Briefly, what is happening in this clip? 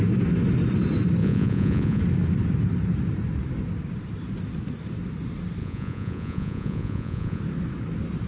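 Road noise heard from inside a taxi's cabin: the car's engine and tyres running in city traffic, a steady low rumble.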